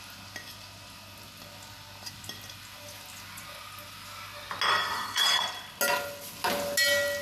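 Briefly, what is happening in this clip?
Sliced onions sizzling faintly in hot oil in an aluminium pot.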